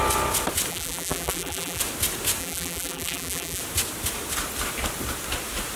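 A dog scratching itself with a hind leg, each stroke a sharp click in an even rhythm of about four a second that fades near the end; the itching is taken for a sign of fleas. A steady hum cuts off about half a second in.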